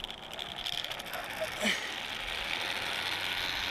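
Zip line trolley pulleys running along the steel cable: a steady whirring hiss with fast fine clicking that grows louder as the rider picks up speed. A short sharp sound comes about two seconds in.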